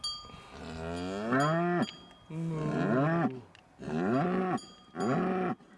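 Fleckvieh cows mooing close up: one long moo that rises and then falls in pitch, followed by a run of shorter moos about a second apart. A cowbell clinks faintly near the start and again near the end.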